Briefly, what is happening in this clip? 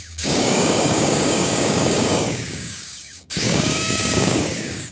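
Cordless drill boring holes through a white PVC plate in four or five short runs, each spinning up with a rising whine and winding down.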